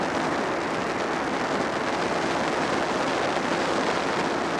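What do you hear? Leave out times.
Suzuki SV650's V-twin engine running steadily at road speed, under a steady rush of wind on the microphone.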